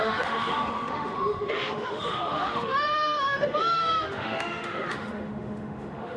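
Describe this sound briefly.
Lacrosse players and coaches shouting across the field, many overlapping high-pitched calls.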